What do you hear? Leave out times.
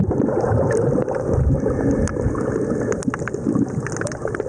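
Muffled, churning rumble of sea water heard by a submerged camera while snorkeling in swell, with many faint clicks scattered through it.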